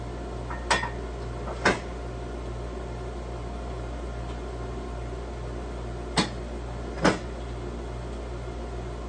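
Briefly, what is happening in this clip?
Steady mechanical hum of a homemade sawmill left running at idle. It is broken by five sharp knocks as the timber is handled and set on the metal mill bed.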